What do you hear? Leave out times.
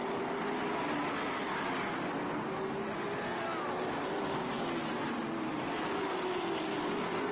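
A pack of late model stock cars racing on a paved short oval, their V8 engines running hard together with pitches rising and falling as the cars pass and come off the turns.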